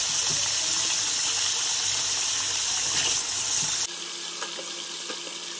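Curry gravy sizzling and bubbling in a steel karahi, a steady hiss. About four seconds in the sound abruptly turns thinner and quieter, with a few light taps as potato cubes go into the gravy.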